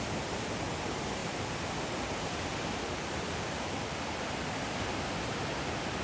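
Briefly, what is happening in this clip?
Fast mountain river rushing over boulders in rapids: a steady, even rush of water.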